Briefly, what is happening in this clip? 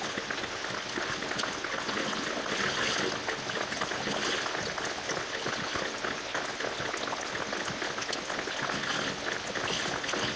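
Water pattering and trickling, a steady dense crackle of small drips.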